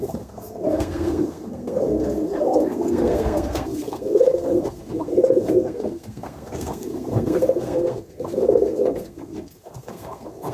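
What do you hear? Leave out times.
Male Polish Owl pigeons cooing over and over in a loft, their low rolling calls overlapping. A few short, sharp noises break in.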